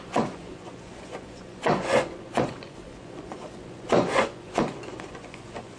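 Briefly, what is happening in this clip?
Weaving on a wooden band loom: a knife-shaped beater taps the weft into place.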